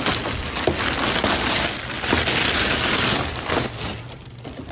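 Clear plastic bag crinkling and rustling as it is pulled up and off a sewing machine, dying away about four seconds in.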